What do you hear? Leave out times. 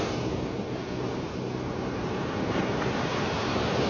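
Heavy, continuous rush of floodwater pouring from open dam spillway gates into a churning river, with wind buffeting the microphone.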